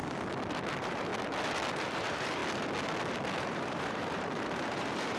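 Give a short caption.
Strong headwind buffeting the microphone, with water rushing and splashing along the hull of a small sailboat pushing through choppy waves.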